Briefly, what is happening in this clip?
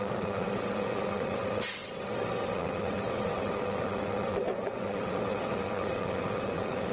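Drum coffee roaster running: a steady motor and blower-fan hum that holds one pitch throughout.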